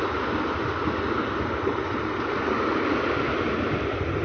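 Shallow stream rushing steadily over rocks and debris, a constant even wash of water.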